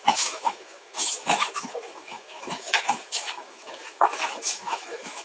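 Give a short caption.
Bare feet stepping, pivoting and scuffing on judo mats during fast turn-in and turn-out footwork: irregular short thuds and rubs.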